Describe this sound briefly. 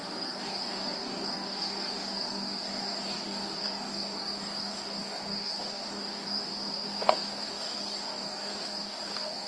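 Insects droning steadily at one high pitch.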